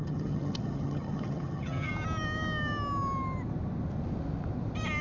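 A cat meowing twice in long, drawn-out calls: the first lasts over a second and a half and falls slightly in pitch, the second starts near the end. A steady low background noise runs underneath.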